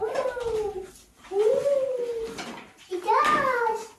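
A toddler vocalizing without words: three short high-pitched calls that glide up and down in pitch, the last one near the end.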